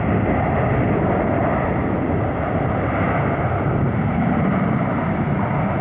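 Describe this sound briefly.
Boeing 747's four jet engines: a steady rumbling roar as the jumbo jet rolls out after touchdown.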